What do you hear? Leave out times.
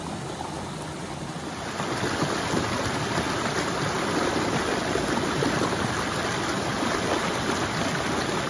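Shallow rocky forest creek running over and between boulders: a steady rush of flowing water.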